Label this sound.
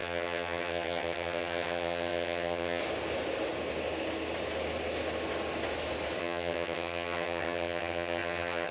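jet airliner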